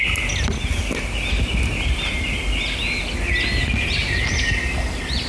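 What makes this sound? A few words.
birds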